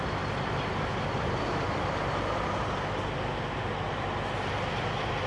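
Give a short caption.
Heavy diesel trucks idling, a steady low engine rumble.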